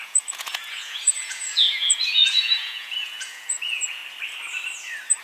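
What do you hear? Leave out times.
Small songbirds singing and calling throughout, busy and overlapping, with faint repeated very high notes. Short sharp splashes come in among them as goldcrests and firecrests bathe in shallow water.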